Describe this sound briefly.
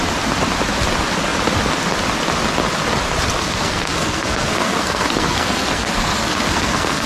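Steady rain.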